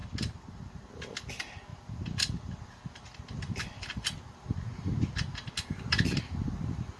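Hex key and spanner clicking against the valve-clearance adjusting bolt and locknut on a four-stroke brush cutter's cylinder head as the locknut is tightened to lock the clearance just set. The sound is a scatter of about a dozen small sharp clicks over a low, uneven rumble.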